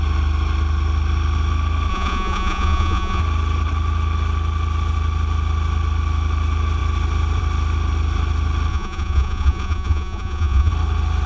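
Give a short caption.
Vehicle engine and road noise heard from an onboard camera while cruising steadily along a highway, a heavy low rumble with faint tones drifting slowly up and down in pitch.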